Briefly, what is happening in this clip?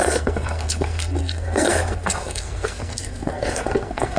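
A person slurping spicy vermicelli noodles from broth and chewing them: four loud slurps, with wet clicking and smacking of chewing between.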